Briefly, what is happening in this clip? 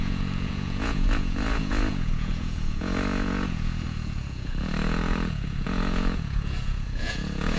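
Dirt bike engine revving up and down as it is ridden, its pitch climbing and dropping over and over with throttle changes and gear shifts, with wind rushing over the helmet-mounted microphone.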